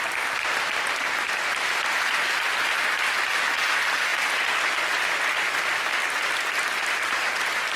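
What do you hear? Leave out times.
Theatre audience applauding steadily, with single claps standing out from the clapping.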